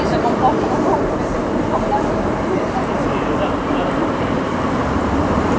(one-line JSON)
{"title": "San Michele Church, Pavia, Italy - 03 - October, Monday 6pm, 20C, local people passing by", "date": "2012-10-22 18:10:00", "description": "Warm evening, local people passing by, bikes, cars, a couple standing and watching the church facade", "latitude": "45.18", "longitude": "9.16", "altitude": "79", "timezone": "Europe/Rome"}